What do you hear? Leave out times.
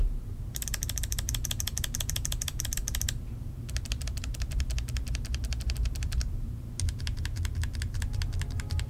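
Typing on Logitech G915 low-profile mechanical keyboards with GL key switches, as a switch sound test.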